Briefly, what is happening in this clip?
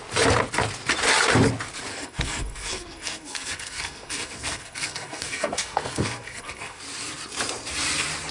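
Rubbing and scraping with scattered knocks as gloved hands scoop cement mortar from a plastic bucket and smear it over a cracked cast-iron sewer pipe.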